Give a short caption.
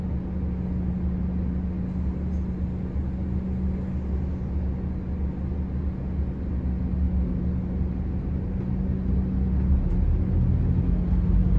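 Scania N270UD Omnicity double-decker bus's five-cylinder diesel engine idling steadily with a low hum, heard from the top deck.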